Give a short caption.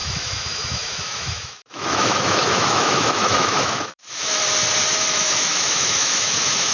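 Water rushing over rocks at a small rocky cascade and a waterfall, a loud, steady hiss of falling water, cut off sharply for an instant several times.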